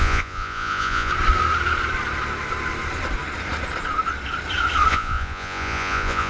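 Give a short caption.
Go-kart engine heard from the kart's onboard camera during a lap, its note rising and falling again and again as the kart brakes and accelerates through the corners, over a constant low rumble.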